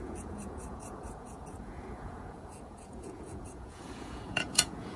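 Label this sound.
clay scoring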